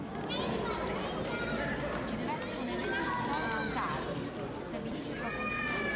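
Outdoor ambience of a paved town square: distant voices and children's calls over a low steady rumble.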